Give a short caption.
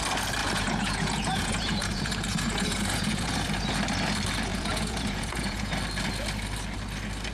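Hoofbeats of a single horse trotting on grass while pulling a four-wheeled carriage, growing fainter as it draws away.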